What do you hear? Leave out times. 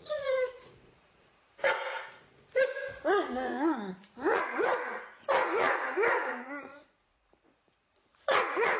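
Dobermanns squabbling over a bone.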